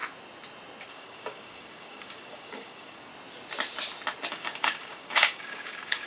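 Sporadic faint clicks, then a quick run of louder clicks and clatter about three and a half to five seconds in, the loudest near the end of the run. A faint steady high tone begins just after it.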